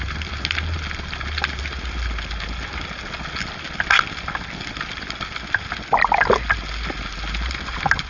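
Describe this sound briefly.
Underwater ambience picked up by a camera in its housing: a steady hiss with a few sharp clicks.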